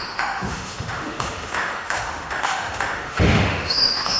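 Table tennis rally: the ball clicking back and forth off the bats and the table every few tenths of a second, with one much louder hit about three and a half seconds in.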